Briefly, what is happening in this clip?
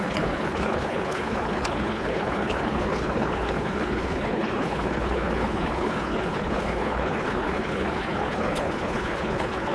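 Steady background noise with a low hum, over which faint short clicks and smacks of eating come and go: rice being mixed by hand and chewed.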